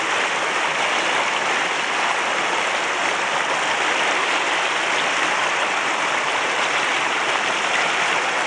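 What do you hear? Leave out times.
Shallow mountain stream running fast over a bedrock slab, a steady rush of white water.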